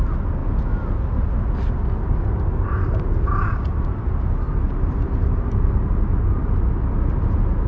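Steady low rumble of wind on the microphone outdoors, with two short animal calls about three seconds in and a few faint bird chirps.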